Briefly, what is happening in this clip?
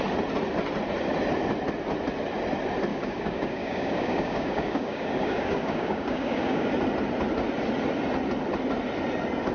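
Great Western steam locomotive and its train passing close by with a dense rumble and rattle of wheels.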